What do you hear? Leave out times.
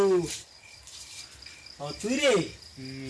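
Crickets chirping steadily in a thin, high tone, under three short spells of a man's voice.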